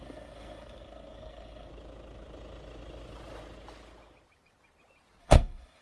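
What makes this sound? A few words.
car engine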